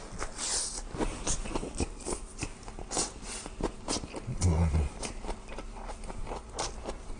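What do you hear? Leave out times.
Close-miked chewing of a big mouthful of lettuce wrap stuffed with spicy stir-fried pork and rice: wet, crunchy clicks and smacks.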